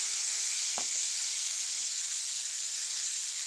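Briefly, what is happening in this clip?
Mud crabs with onion and garlic sizzling steadily in a hot wok.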